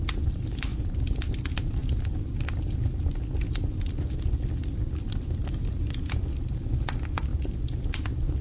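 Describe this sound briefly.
Wood fire burning in a fireplace: a steady low rumble of flames under constant small crackles.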